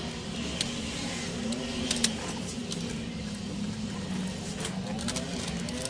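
Scattered sharp clicks and knocks of a CD player's plastic case and parts being handled, a few single ones early and a cluster near the end, over a steady low hum.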